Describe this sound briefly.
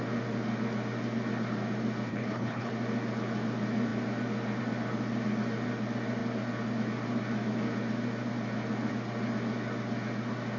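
Metal lathe running with a steady hum from its motor and gearing, turning a steel rod while the cutter advances on the lathe's slowest power feed.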